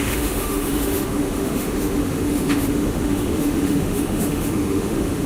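Graphite pencil scratching on sketchbook paper in a few short strokes as a small shape is drawn, faint over a steady low hum.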